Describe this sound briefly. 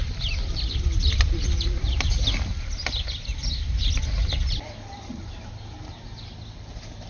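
A flock of sheep grazing, with wind rumbling on the microphone and many short high bird chirps.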